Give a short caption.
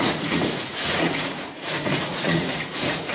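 Metal straightedge scraped back and forth over fresh cement render in repeated rasping strokes while a vertical screed strip is levelled.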